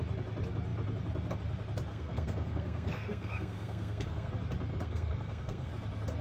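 Steady low engine-like hum, with scattered faint clicks and knocks.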